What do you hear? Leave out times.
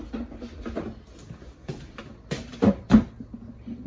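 Small plastic yogurt-drink bottles clattering and knocking as they are lifted from a cardboard box and set into a refrigerator door shelf.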